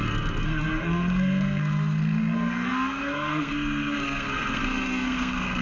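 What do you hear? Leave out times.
Yamaha R6 (5EB) 600 cc inline-four sport bike engine at track speed, the note rising and falling as the rider accelerates and brakes through the corners, with several sudden drops in pitch at gear changes.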